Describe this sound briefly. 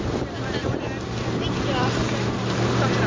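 Outdoor ambience of wind on the microphone, with a steady low hum and faint, distant voices chattering.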